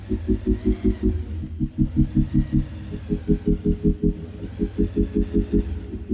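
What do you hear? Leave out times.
Longarm quilting machine stitching free-motion.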